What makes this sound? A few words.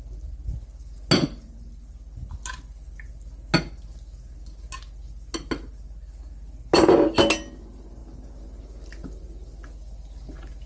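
fork and bowl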